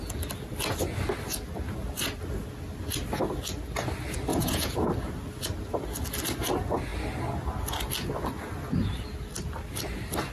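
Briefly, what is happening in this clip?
Paper pages of a softcover book being turned by hand: faint, irregular rustles and soft paper clicks.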